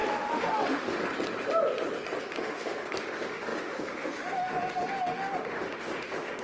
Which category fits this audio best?
Sound effects > Human sounds and actions